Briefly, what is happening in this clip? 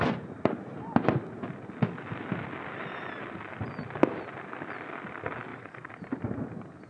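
Fireworks shells bursting in a string of sharp bangs, irregularly spaced.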